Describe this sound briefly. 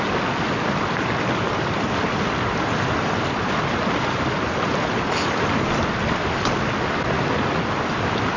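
Small trout stream rushing steadily, its water running fast after a night of snow.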